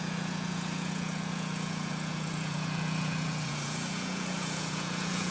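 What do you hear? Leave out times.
An engine running steadily: a constant low drone with an even hiss above it, without revving or pauses.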